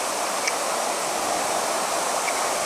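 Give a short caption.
Water running down the rock face, a steady rushing, with a few faint clicks.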